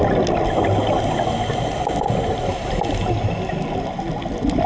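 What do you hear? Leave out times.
A scuba diver breathing through a regulator underwater: a short hissing inhale.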